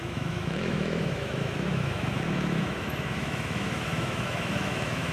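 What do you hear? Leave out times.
Dirt bike engine revving.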